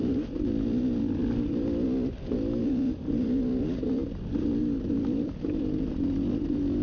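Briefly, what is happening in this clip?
Enduro dirt bike's engine, heard from the bike itself, pulling along a trail with the revs rising and falling and many brief drops as the throttle is shut or a gear is changed.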